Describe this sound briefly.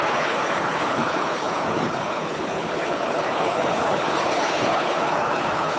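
ATR 42-600 twin-turboprop airliner climbing away after takeoff, its engines and propellers a steady drone with a faint high whine.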